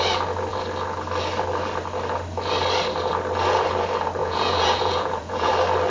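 Model-aircraft servo driving an aileron through its push rod and linkage, giving short whirring bursts of gear-motor noise about once a second as the aileron is swung up and down.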